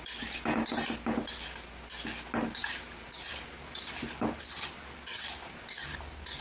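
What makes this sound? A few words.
kitchen utensils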